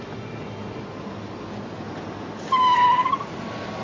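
Steady city-street traffic ambience, a constant low rush of noise. About three seconds in, a short high tone sounds briefly, wavering slightly in pitch, then fades.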